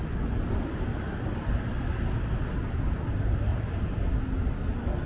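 Busy city street ambience: a steady low rumble of traffic and crowd noise.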